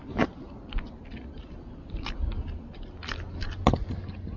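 Irregular small clicks and scrapes of a micro screwdriver tip on the metal parts of a spincast reel as a brass shim washer is pried off its shaft, with one sharper click near four seconds in.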